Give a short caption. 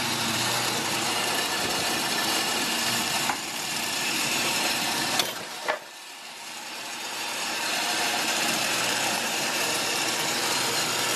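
Countertop blender running, puréeing soaked chiles with vinegar for a sauce.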